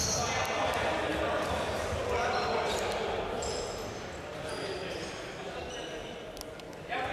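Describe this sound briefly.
Futsal players shouting and calling to each other over the thuds of the ball being kicked and bouncing on the hard court, all echoing in a large sports hall.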